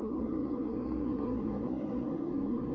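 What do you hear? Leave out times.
Sport motorcycle engine running at a steady cruise, heard from the rider's seat with wind rumble.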